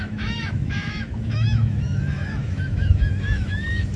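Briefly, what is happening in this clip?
A flock of gulls calling.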